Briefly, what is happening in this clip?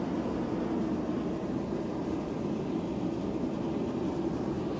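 Three gas ribbon burners firing a large forge at full heat: a steady, even roar that does not change.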